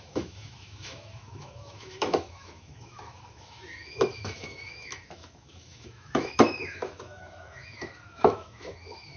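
Plastic clicks and knocks as the Swan F16 electric sprayer's plastic tank and red control panel are handled and pressed into place, the sharpest knocks about 6.5 and 8.5 seconds in. From about three and a half seconds in, a few short high calls that rise and fall come from an animal in the background.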